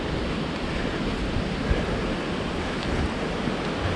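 Steady rush of mountain creek rapids, with wind buffeting the microphone and a single thump about two seconds in.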